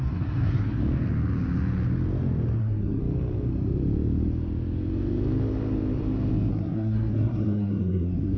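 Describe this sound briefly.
Small ATV engine revving up and down under throttle.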